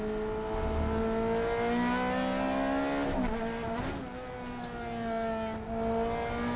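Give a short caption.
Ferrari F430 GT race car's V8 engine heard from inside the cockpit at racing speed, its pitch repeatedly climbing and dropping as it revs up through the gears and comes down through them for corners.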